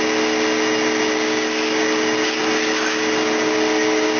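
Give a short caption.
Vacuum cleaner running steadily: a constant motor hum with two held tones over a rush of air through the hose.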